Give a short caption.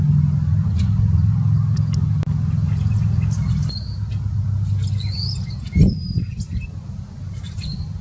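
Rusty blackbird calling with short, high, squeaky creaking notes in several bursts, over a steady low rumble.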